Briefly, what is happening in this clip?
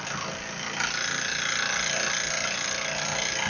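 Small homemade brass piston engine being spun by its electric starter motor, a steady mechanical clatter and whir.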